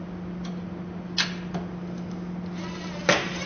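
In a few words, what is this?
cordless drill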